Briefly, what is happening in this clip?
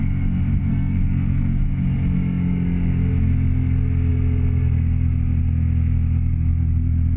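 Motorcycle engine running steadily under way at about 80 km/h, heard close from on the bike.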